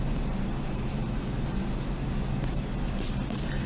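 Pen writing on lined notebook paper: a run of short strokes as a line of algebra is written out.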